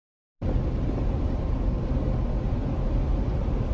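Steady low rumble of road and engine noise inside a truck cab while driving. It starts abruptly about half a second in, after a moment of silence, and stops abruptly at the end.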